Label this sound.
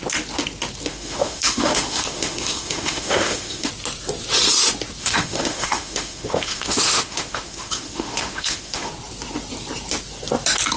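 chewing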